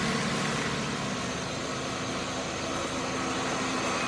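Engine of an off-road 4x4 running steadily at low revs while the vehicle crawls along a muddy track, getting a little louder about three to four seconds in.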